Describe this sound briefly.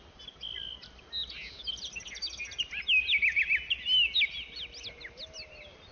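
Songbirds singing.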